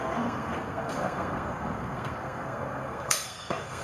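Training longswords striking: one sharp crack of blade contact about three seconds in, followed closely by a fainter knock.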